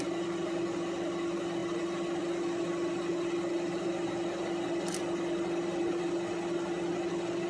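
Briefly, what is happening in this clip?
A steady mechanical hum holds one even pitch throughout, with a few faint ticks scattered through it.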